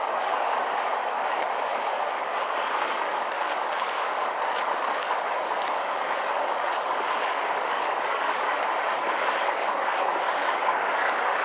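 Steady, unbroken engine noise from diesel semi-trucks idling at a truck-stop fuel island.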